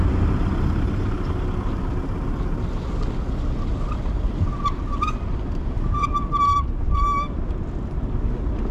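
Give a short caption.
Street traffic heard from a moving bicycle.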